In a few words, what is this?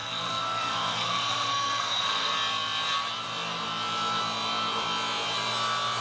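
circular saw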